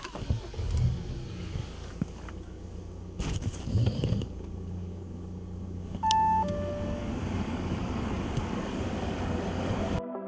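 Car engine starting by push button, then idling steadily. A short two-note dashboard chime sounds about six seconds in.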